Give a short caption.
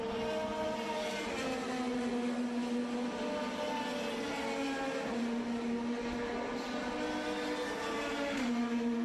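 IndyCar race cars' twin-turbocharged 2.2-litre V6 engines running hard through the road course, one after another, with no break.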